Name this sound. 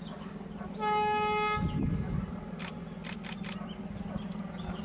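diesel train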